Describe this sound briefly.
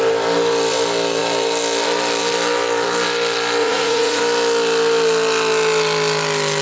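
Pro stock mini truck's engine running at high revs under load during a truck pull.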